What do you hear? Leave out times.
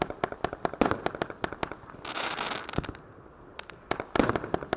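A 100-shot, 20 mm consumer firework cake firing: an irregular rapid string of sharp pops and bangs with dense crackling.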